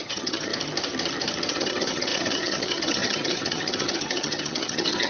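Domestic sewing machine running fast, stitching a seam: a rapid, even clatter of the needle mechanism.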